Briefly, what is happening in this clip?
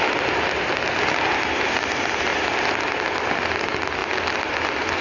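Steady rain falling on a nearby surface, a continuous hiss and patter.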